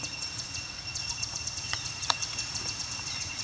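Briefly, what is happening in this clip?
Outdoor ambience: a steady high-pitched whine over a low rumble.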